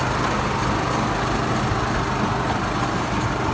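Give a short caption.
A small amusement-park train's motor running steadily as it rolls along its narrow-gauge track, heard from on board as an even drone with a constant low hum.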